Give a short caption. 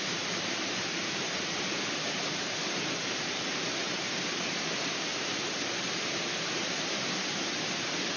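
Steady rushing water of a mountain stream or waterfall, an even roar with no breaks.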